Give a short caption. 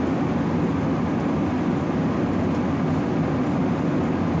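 Steady cabin noise of an airliner in cruise flight: the even hum of the engines and the airflow over the fuselage, unchanging in level.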